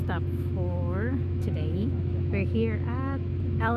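People's voices talking and chattering over a steady low mechanical hum.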